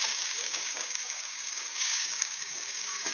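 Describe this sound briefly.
Pink salmon pieces sizzling steadily in a frying pan, prodded now and then with wooden sticks that tap lightly against the pan.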